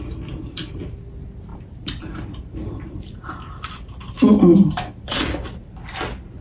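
Crunchy hard-shell taco being bitten and chewed close to the microphone: a string of short, sharp crunches, the loudest a little past the middle.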